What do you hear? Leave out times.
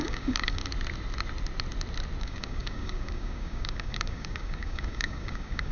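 A small-displacement motorcycle ridden in the rain: a steady low rumble of engine and wind on the microphone, with many scattered ticks of raindrops striking the camera.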